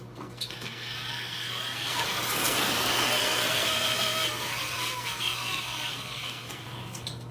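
Electric drill running and spinning a painted canvas: a steady whir whose pitch climbs over the first few seconds and sinks again toward the end as the drill speeds up and slows down.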